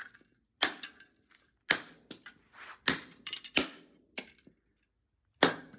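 A yellow bat striking the pieces of a smashed VHS cassette on a carpet: about seven hard cracks, roughly one a second, each followed by a brief clatter of broken plastic.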